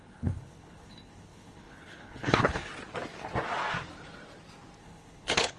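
Handling noise from a DSLR on a tripod: a soft thump, then a couple of seconds of rustling and scraping. Near the end the Canon 90D's shutter fires as a sharp double click.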